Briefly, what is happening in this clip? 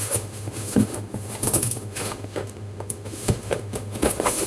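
Plastic shrink wrap crinkling and tearing as it is cut and pulled off a cardboard box with scissors, with irregular rustles and light knocks from the box being handled.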